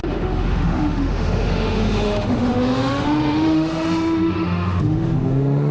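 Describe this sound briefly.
An 800-whp Mitsubishi Lancer Evolution X's turbocharged 2.0-litre four-cylinder accelerating hard, heard from inside the cabin. The engine's pitch climbs through the revs again and again and drops back at each gear change.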